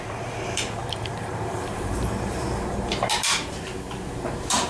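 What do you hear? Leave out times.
Scattered metallic clinks and knocks as the sheet-metal air cleaner and carburetor on top of a Chevrolet 235 inline-six are handled, with the engine not yet running. A steady low hum lies beneath.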